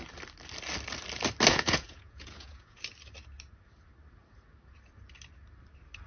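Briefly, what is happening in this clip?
Plastic packaging crinkling and tearing in irregular bursts while kitchen items are unboxed, with small knocks and clicks of plastic parts being handled.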